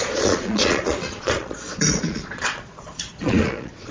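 Close-miked eating sounds: chewing and mouth smacking in short irregular bursts, with a few brief low pitched mouth sounds.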